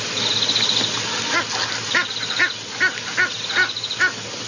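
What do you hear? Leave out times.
Wild animal calls.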